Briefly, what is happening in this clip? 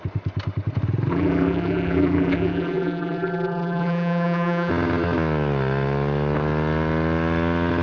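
Yamaha YBR 125's single-cylinder four-stroke engine, fitted with an Akrapovic exhaust, pulls away from idle under hard acceleration. Its pitch rises through each gear with four upshifts.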